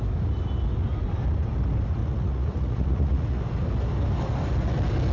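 Loud, steady low rumble of a diesel locomotive hauling a passenger train as it approaches along the track, with a faint tone joining near the end.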